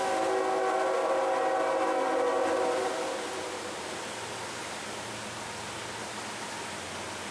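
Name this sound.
train horn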